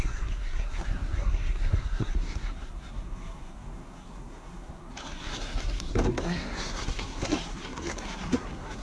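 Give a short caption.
Hooked bass splashing at the surface beside a small boat as it is reeled in and landed by hand.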